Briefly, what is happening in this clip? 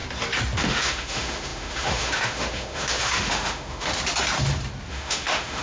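Plastic food packages and containers rustling, crinkling and clattering as they are handled and set down on a folding table.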